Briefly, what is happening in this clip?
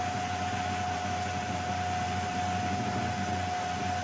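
Household vacuum cleaner running: a steady motor whine over a rush of air. It is clogged and sucks poorly.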